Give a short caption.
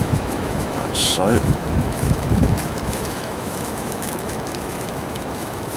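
Soft, steady rustling with light crackles as pellets and a PVA mesh are worked down inside a plastic loading tube by hand.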